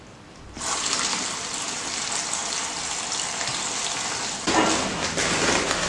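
Water running from a garden hose into a makeshift pool-liner tub around steel lathe rods, a steady splashing hiss that starts about a second in.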